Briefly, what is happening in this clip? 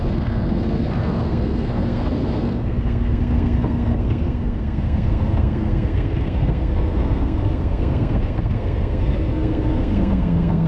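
Jet ski engine running at speed, with wind buffeting the microphone and water rushing past.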